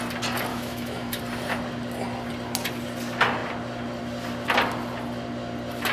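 Stiff .750 metal-sheathed coax cable being bent and handled: a series of short scrapes and rubbing sounds, a few seconds apart, over a steady low hum.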